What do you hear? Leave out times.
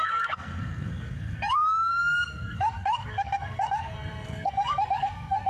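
Police car sirens sounding as the vehicles pass, switching between patterns.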